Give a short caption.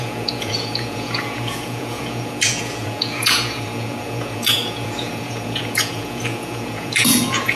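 Eating sounds: a metal fork and spoon clinking and scraping in a stainless steel bowl of soup noodles, with scattered slurping and chewing.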